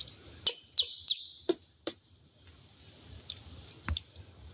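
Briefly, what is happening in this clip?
Forest insects keeping up a steady high drone, with scattered short high chirps and sharp clicks over it.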